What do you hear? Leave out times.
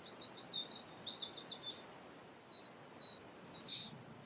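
Eurasian wren nestlings in the nest giving high, thin begging cheeps.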